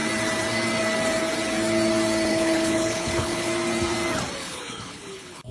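An electric motor appliance starts suddenly and runs with a steady whirring hum. Near the end it is switched off and winds down, its pitch falling as it slows.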